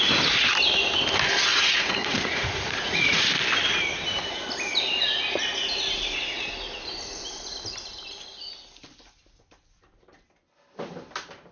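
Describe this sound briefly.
A dense chorus of small birds chirping and twittering.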